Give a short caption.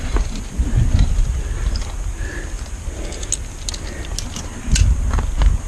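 Wind rumbling on the camera microphone, with scattered light clicks and scrapes of a climber's gear, hands and shoes on rock.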